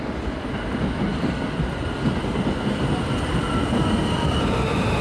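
An R179 subway train pulling into the station, its rumble growing louder as it nears. Over the rumble run a high steady squeal and whining tones that slide down in pitch.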